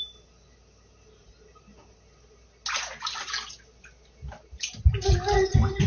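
Water splashing and sloshing as raw chicken pieces are rinsed by hand in a bowl of water in a stainless steel sink. There is one splash about halfway through and a busier run of splashing and knocks near the end, and a brief high tone at the very start.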